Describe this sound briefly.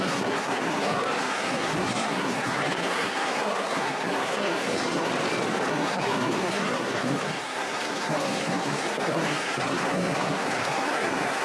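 Several outboard-powered center-console boats passing one after another at speed: engine drone mixed with the rush of hull spray and wake, with wind buffeting the microphone.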